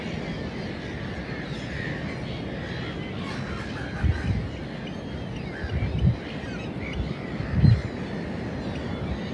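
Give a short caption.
A large flock of gulls calling, many short overlapping calls at once.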